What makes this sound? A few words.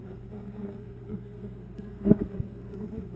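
wasp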